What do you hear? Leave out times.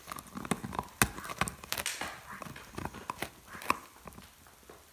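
Great Dane puppy gnawing on a red chew-toy bone: irregular soft clicks and scrapes of teeth on the toy, coming and going with pauses.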